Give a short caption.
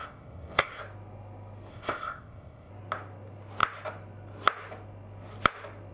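Kitchen knife cutting peeled peaches into cubes on a wooden cutting board.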